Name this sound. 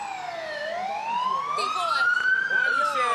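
siren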